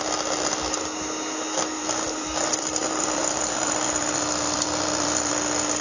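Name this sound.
hand mixer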